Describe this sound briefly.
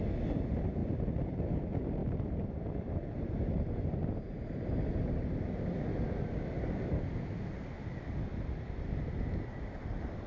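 Wind buffeting the microphone on a moving Gotway (Begode) electric unicycle, a loud steady low rumble of air and road.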